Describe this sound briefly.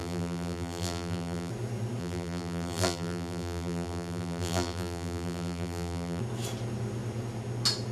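Exercise machine's tension arm and pad clicking and knocking lightly as a hamstring curl is worked.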